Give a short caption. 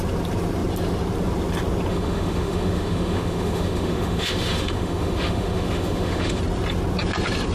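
Steady low hum of a car idling, heard from inside the cabin, with a few faint mouth sounds of someone biting and chewing a burger.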